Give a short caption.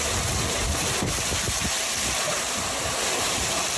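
Steady city street noise, an even wash of traffic and outdoor hum.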